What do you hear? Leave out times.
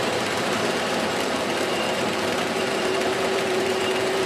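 Lollipop-making machinery running steadily: a continuous mechanical whir.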